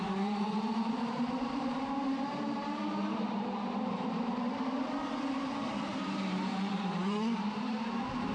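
Several 1/5-scale gas RC cars' small two-stroke engines running and revving together as they race, their pitches rising and falling out of step. One engine winds up sharply about seven seconds in.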